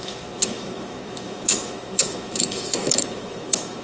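Clay poker chips clicking against each other in a handful of sharp, irregular clicks as chips are picked up and counted out for a bet.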